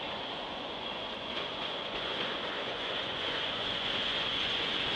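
Freight train of tank cars rolling past: a steady rush of steel wheels on rail with a few faint clicks, growing a little louder in the second half.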